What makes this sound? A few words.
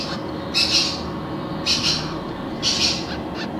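bird chick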